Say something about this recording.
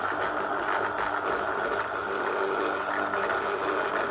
Squeezer Braun sound recorded with Sennheiser MKH 416 and Zoom F8 as recorder.